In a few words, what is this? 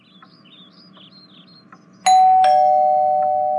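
doorbell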